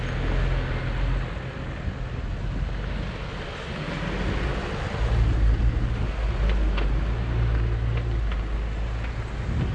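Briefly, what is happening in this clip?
4x4 SUV engine running as it drives a rough dirt trail.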